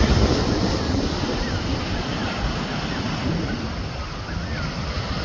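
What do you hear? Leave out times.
Ocean surf washing in below the cliffs, with wind buffeting the microphone as a low rumble.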